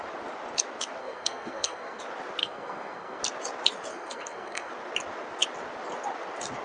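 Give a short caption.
Close-miked mukbang eating of soft luchi with curry, onion and chilli: sharp, wet mouth clicks and smacks at irregular moments. Under them runs a steady hiss of heavy rain.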